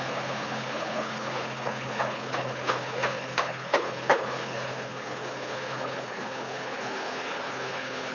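Jigsaw starting up and cutting steadily through a wooden stair stringer, its motor holding one pitch. A run of about seven sharp knocks sounds from about one and a half seconds in to about four seconds in.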